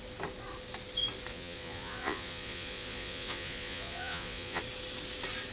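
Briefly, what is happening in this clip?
Butter-garlic shrimp and asparagus sizzling in a frying pan, stirred with a utensil that clicks against the pan now and then. A faint steady hum runs underneath.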